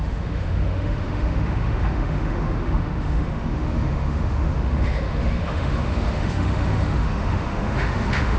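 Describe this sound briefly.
City street traffic at an intersection: cars and other vehicles passing and turning close by, a steady low rumble of engines and tyres.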